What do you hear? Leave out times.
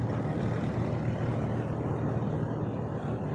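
An engine running steadily with a low drone, mixed with outdoor noise.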